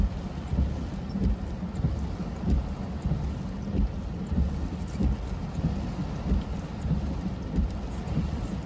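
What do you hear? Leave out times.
Rain drumming on a car's roof and windshield, heard from inside the cabin as a steady low rumble. The windshield wipers sweep through it.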